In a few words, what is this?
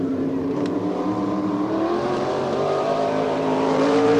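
race car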